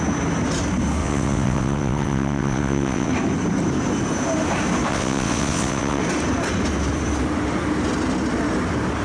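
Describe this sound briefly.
Inside a Siemens Combino low-floor tram under way: steady running noise of wheels on rail and the drive.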